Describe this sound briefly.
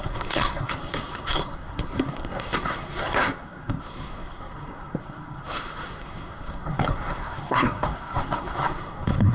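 Cardboard and shrink-wrap plastic being handled: crinkling, rustling and scattered taps and knocks as a sealed trading-card box is opened and a metal tin and wrapped box are set down on a table.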